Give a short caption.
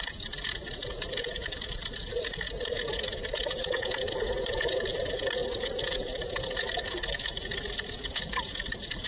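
Underwater ambience: a dense, irregular crackle of tiny clicks over a faint, wavering low hum.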